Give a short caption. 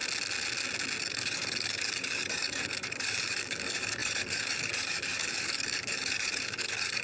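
Steady wind rush and tyre noise on the microphone of a camera mounted on a moving bicycle, an even rumble and hiss with no breaks.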